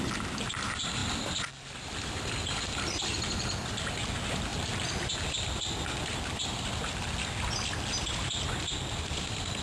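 Birds chirping in short, high calls over a steady low outdoor background, with scattered sharp clicks.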